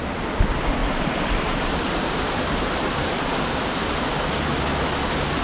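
Small mountain creek waterfall and stream rushing steadily, an even hiss of falling water. A brief low thump comes about half a second in.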